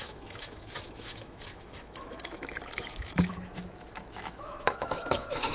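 Water poured into a pressure cooker onto chopped chayote, dal and shallots, trickling and splashing, followed by a few sharp clicks and knocks of the cooker's lid being fitted near the end.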